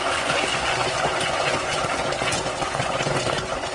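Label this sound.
frying food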